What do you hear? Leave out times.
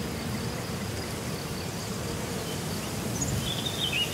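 Meadow ambience: insects buzzing steadily and quietly.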